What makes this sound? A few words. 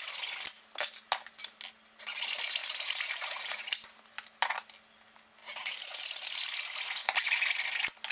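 hacksaw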